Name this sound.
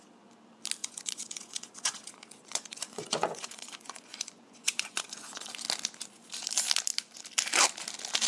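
card pack wrapper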